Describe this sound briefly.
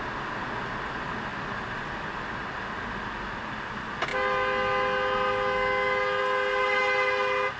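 Car horn held in two long blasts.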